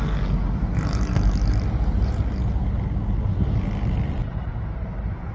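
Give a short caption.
Diesel coach buses and a truck running as they move along the road, a steady low engine rumble with traffic noise.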